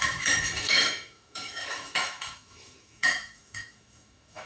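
Fork and knife cutting a potato frittata into slices, the blade scraping and clicking against the plate in a series of short strokes, the loudest about a second in.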